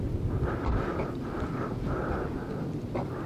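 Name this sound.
wind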